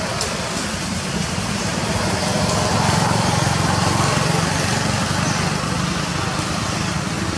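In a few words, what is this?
ambient noise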